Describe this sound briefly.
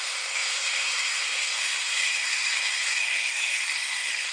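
A single click.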